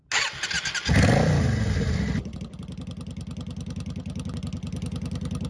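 V-twin cruiser motorcycle engine starting: the starter cranks briefly, the engine catches about a second in with a blip of revs that falls back, then settles into a steady, evenly pulsing idle through the exhaust pipes.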